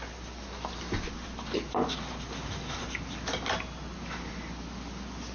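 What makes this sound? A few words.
glass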